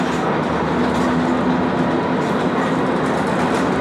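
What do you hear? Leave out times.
Jelcz 120M city bus's diesel engine running under way, heard inside the passenger cabin as a steady rumble mixed with road and body noise.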